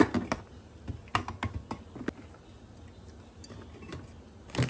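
Light, irregular clicks and taps of food packages and containers being handled and set down: several in the first two seconds or so, then a cluster near the end.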